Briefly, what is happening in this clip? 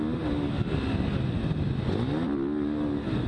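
Motocross dirt bike engine ridden hard, revving up and falling back again and again as the rider accelerates, shifts and rolls off around the track, with wind rushing over the microphone.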